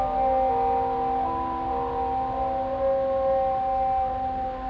At the temporary sound park exhibition with installation works of students as part of the Fortress Hill project. Here the sound of a work realized by Ana Maria Huluban and the silent chamber group, coming out of one the concrete tubes that are settled all over the hill park area.
Soundmap Fortress Hill//: Cetatuia - topographic field recordings, sound art installations and social ambiences